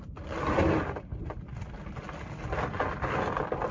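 Scraping and clicking handling noise close to the microphone, in two stretches of about a second each.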